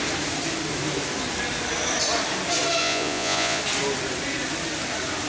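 Indistinct voices of people talking, over a steady low rumble of background noise.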